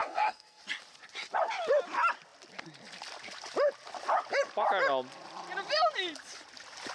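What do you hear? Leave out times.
Spitz dogs barking, a quick irregular series of short, sharp barks, many dropping in pitch, with several dogs' voices overlapping.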